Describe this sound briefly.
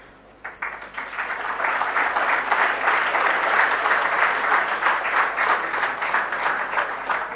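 Audience applauding.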